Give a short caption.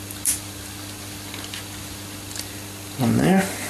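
Plastic cable clip and spiral-wrapped cables being handled and fitted by hand.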